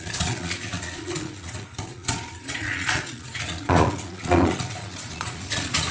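Wire whisk clicking against a glass bowl as egg yolks are beaten, with a louder knock about three and a half seconds in.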